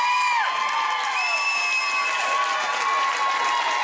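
Audience cheering and applauding as a dance ends, with clapping throughout and several long, drawn-out 'woo' whoops held over it.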